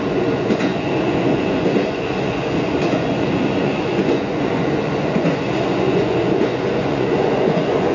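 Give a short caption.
KiHa 54 diesel railcar heard from inside its rear cab while running: a steady engine drone with the wheels rolling on the rails.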